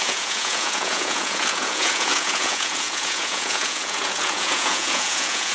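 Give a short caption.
Hoover upright vacuum running while sucking up a spread of small hard debris, with a steady motor whine under a dense, continuous rattle of beads, buttons and plastic and metal bits clattering up through the nozzle.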